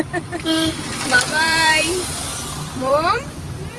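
The steady low rumble of a car's engine and tyres heard from inside the cabin while it drives, with voices over it.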